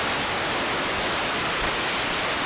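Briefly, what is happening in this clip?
Ultrasound from an electric motor bearing, picked up at 30 kHz by an Ultraprobe 10,000 ultrasonic detector and converted down to audible sound.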